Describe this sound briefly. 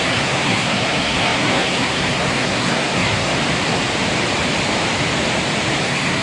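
Tortum Waterfall, a tall multi-strand waterfall plunging over a rock cliff, giving a loud, steady rush of falling water that does not change.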